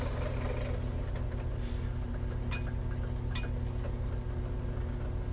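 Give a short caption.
A fine-toothed hand saw rasps through a wooden dowel in short strokes.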